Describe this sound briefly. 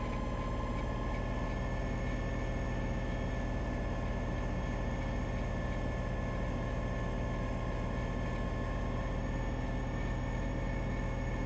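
John Deere 2032R compact tractor's three-cylinder diesel running steadily with its front-mounted 60-inch snow blower throwing deep snow, a constant hum with a high steady whine over it.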